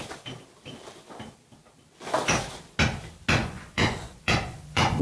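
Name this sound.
taps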